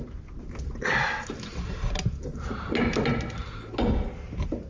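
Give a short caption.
Metal suspension hardware clinking and knocking as a trailer leaf spring end is handled against its equalizer hanger. Scattered light clicks.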